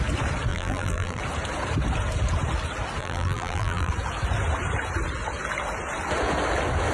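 River water rushing and splashing, with wind rumbling on the microphone. About five and a half seconds in it switches abruptly to the brighter, hissier rush of water running over shallow rapids.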